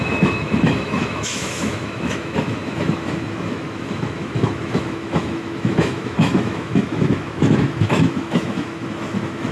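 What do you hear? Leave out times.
Container freight train passing close by on the next track, its wheels clattering steadily over the rail joints.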